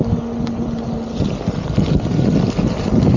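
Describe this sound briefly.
Wind buffeting the camera microphone as a Begode EX30 electric unicycle rides along.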